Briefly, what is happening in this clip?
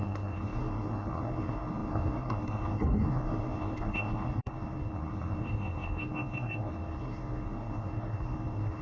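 Steady low rumble of a car driving, engine and tyre noise heard from inside the moving car.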